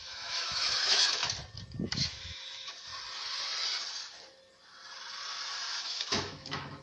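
Toy RC car's small electric motor and gears whirring in surges of a second or two as it drives on concrete, with a couple of dull thumps.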